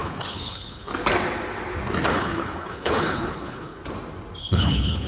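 Squash rally: the ball is struck by rackets and cracks off the walls about once a second, each hit echoing in the hall, with short high squeaks of court shoes on the floor. The heaviest, thuddier impact comes about four and a half seconds in.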